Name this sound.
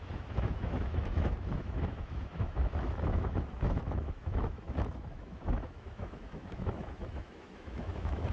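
wind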